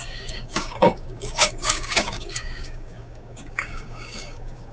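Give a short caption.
Baseball cards being handled and stacked on a mat: faint scattered slides, taps and clicks of card stock.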